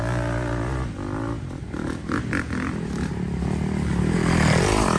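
Dirt bike engines running and revving on the race course. One bike grows louder and peaks near the end as it comes close.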